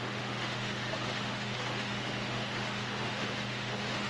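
Steady rush of water from a warm-water discharge outflow churning into a river, with a steady low hum underneath.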